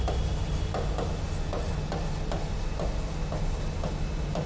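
Pen tip tapping and scraping on an interactive display screen during handwriting: a string of irregular light clicks, about two or three a second, over a steady low hum.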